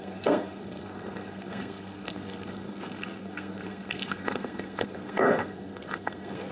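Close-miked wet, sticky sounds of gelatinous sheep's trotters being pulled apart by hand and eaten off the bone, with many small clicks and two louder smacks, about half a second in and just before five and a half seconds in. A faint steady hum runs underneath.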